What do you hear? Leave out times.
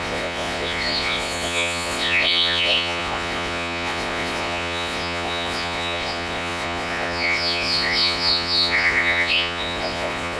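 Steady rush of a small waterfall spilling into a rocky river pool.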